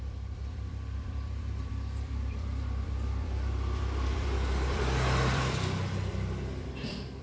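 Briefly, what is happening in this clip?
A motor vehicle passing by.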